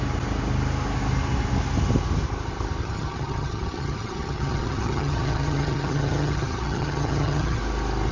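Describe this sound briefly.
Homemade mini excavator's small engine running and driving its hydraulic pump while the boom, arm and bucket are worked.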